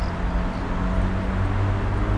Standing under Vytautas The Great bridge in Kaunas. Dripping water from above...
Kauno miesto savivaldybė, Kauno apskritis, Lietuva